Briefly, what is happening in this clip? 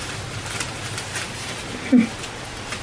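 Tinsel garland rustling and crinkling as it is handled and wrapped around wire wreath frames, in a run of faint, scattered crackles.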